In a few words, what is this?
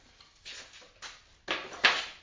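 wooden crate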